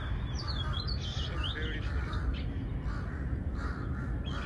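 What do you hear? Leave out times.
A flock of crows cawing continuously, a dense overlapping chorus.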